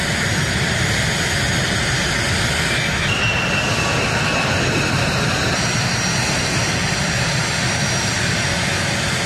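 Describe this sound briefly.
An A-10 Thunderbolt II's twin turbofan engines in flight: a steady jet noise.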